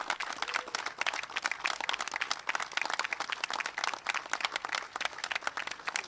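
A crowd applauding: many people clapping in a dense, steady patter.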